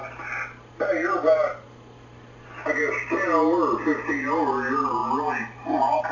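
Only speech: a man's voice coming in over a ham radio transceiver's speaker, the sound narrow and thin as on single sideband, with pauses between phrases and a steady low hum underneath.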